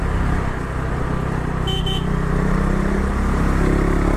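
KTM 390 Duke's single-cylinder engine running at low road speed under wind and road noise, with a short horn beep about two seconds in. Near the end the engine note rises as the bike accelerates.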